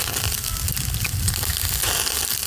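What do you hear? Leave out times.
Strips of meat sizzling on a small charcoal grill's wire mesh over hot coals, a steady hiss with scattered sharp pops and crackles.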